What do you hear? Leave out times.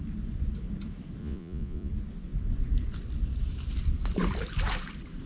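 Outdoor background noise.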